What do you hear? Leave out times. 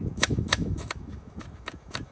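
Rapid, irregular crackling.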